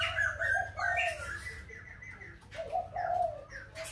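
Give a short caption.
White-crested laughingthrush singing: long runs of rapid chattering, cackling notes mixed with short whistles, breaking off and starting again several times.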